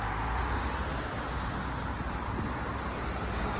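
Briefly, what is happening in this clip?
Road traffic: a steady low engine hum with vehicles passing by, swelling and fading several times.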